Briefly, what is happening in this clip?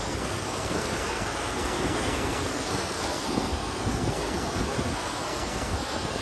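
Steady rush of wind buffeting the microphone and water churning past a moving boat, with a low rumble underneath.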